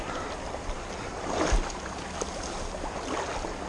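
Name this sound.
river water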